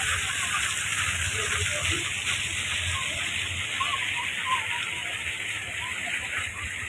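Steady splashing rush of a small garden jet fountain, with faint scattered voices in the distance.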